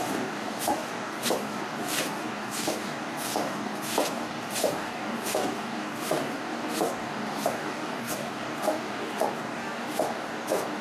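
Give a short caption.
Kitchen knife chopping cabbage on a cutting board.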